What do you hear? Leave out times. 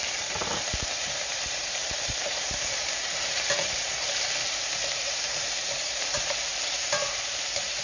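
Green peas hitting hot oil in a stainless steel pan with fried onions: a sudden loud sizzle that starts as they go in and keeps frying steadily, with the peas stirred and scraped around the pan.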